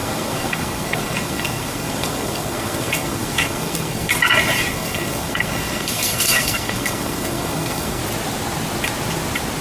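Plastic craft lace (gimp) being handled and woven by hand into a lanyard: faint scattered ticks and clicks, with two brief louder crinkling rustles about four and a half and six and a half seconds in.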